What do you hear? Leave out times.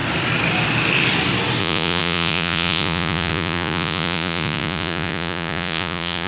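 Steady rushing street noise of traffic and wind in a storm.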